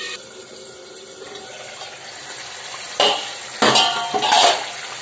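Curry gravy bubbling and sizzling steadily in a pan with fried pointed gourds, stirred with a metal spoon that clatters against the pan three times in the second half.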